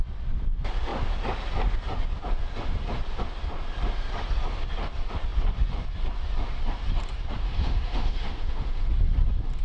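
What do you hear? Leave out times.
Steam train led by Maunsell S15 4-6-0 no. 847, running with a steady rush of steam and motion noise.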